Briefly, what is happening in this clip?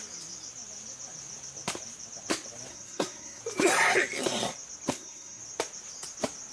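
Steady high-pitched drone of insects, with scattered sharp clicks and knocks and a few short bursts of faint voices.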